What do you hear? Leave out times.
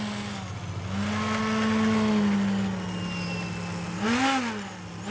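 Electric motor and propeller of a radio-controlled foam model plane taxiing. Its whine rises and falls in pitch again and again as the throttle is opened and eased, dropping away briefly between bursts.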